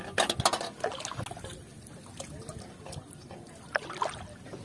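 Splashing and trickling water as hooked fish are landed in shallow water: a cluster of sharp splashes and knocks in the first second and a half as a fish flaps in an aluminium bowl, then quieter watery noise, and two more splashes about four seconds in as a hooked fish thrashes at the surface.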